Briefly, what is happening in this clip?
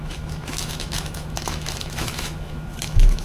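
Plastic card packaging crinkling and rustling in gloved hands as trading cards are handled.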